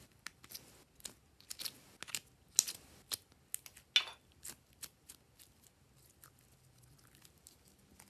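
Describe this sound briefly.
Close-up handling of a plastic slime cup and glossy slime.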